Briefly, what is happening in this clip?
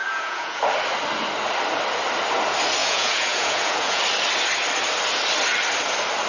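Kintetsu 80000 series "Hinotori" electric limited express running through a station at speed without stopping.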